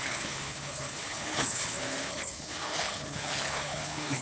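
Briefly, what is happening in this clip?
Align T-Rex 250 electric mini RC helicopter in flight: a high-pitched motor and rotor whine whose pitch dips and recovers again and again.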